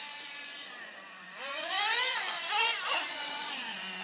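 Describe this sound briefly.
Traxxas Revo RC monster truck's nitro two-stroke engine idling steadily, broken by several throttle blips that rise and fall in pitch. It fades as the truck drives off and grows louder as it comes back.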